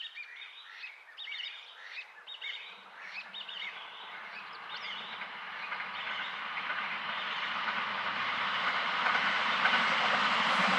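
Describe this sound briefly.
JR East E653-1000 series electric multiple unit running past.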